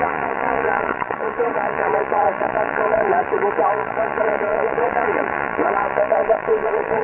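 A distant station's voice received on the 11-metre band through the transceiver's speaker, thin and cut off above about 3 kHz, in a steady hiss of band noise.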